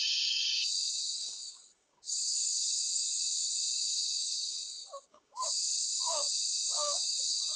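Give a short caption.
Baby Shusher sound machine playing its recorded human-voice shushing.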